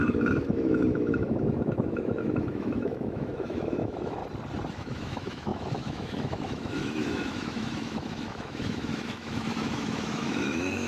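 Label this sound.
car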